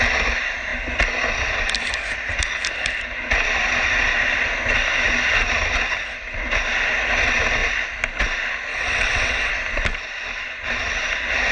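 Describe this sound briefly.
Dog sled running over a packed snow trail: a steady scraping hiss of the runners on snow with a constant low rumble, broken by frequent bumps and jolts as the sled rides the uneven trail.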